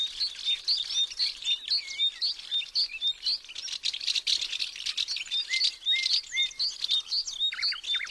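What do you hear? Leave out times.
A chorus of small songbirds chirping and singing, many short high chirps overlapping.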